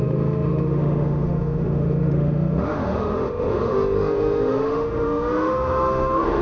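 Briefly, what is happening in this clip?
Yamaha XSR700's 689 cc parallel-twin engine and exhaust under way.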